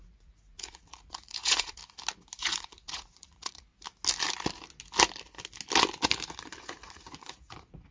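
Foil trading-card pack wrapper being torn open and crinkled by hand: a run of sharp, irregular crackling tears starting about half a second in, loudest around the middle, with a brief lull and a last burst near the end.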